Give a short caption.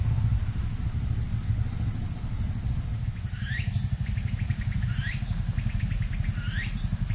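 Steady high-pitched insect chorus over a low steady rumble.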